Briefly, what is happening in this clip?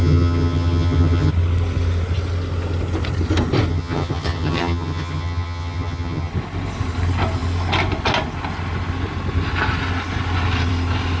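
JCB 3DX backhoe loader's diesel engine running steadily under load as the backhoe digs, with a few sharp clanks from the bucket and arm scattered through it.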